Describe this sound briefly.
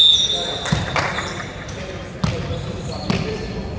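Echoing sports-hall sound between volleyball rallies: indistinct players' voices, a ball thudding on the hardwood floor several times, and two brief high-pitched squeaks.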